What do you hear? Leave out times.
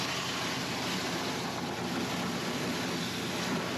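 DAF combination jetting and vacuum tanker sucking out a road gully through its suction pipe: a steady machine drone with a constant low tone.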